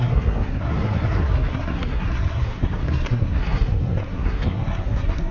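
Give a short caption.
Wind buffeting the microphone with the heavy rumble of a mountain bike descending rough trail at speed, with constant short knocks and rattles from the bike over rocks.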